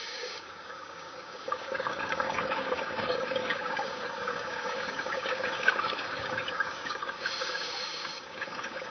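Underwater bubbling of scuba divers' exhaled air escaping from their regulators: a continuous stream of crackling bubbles.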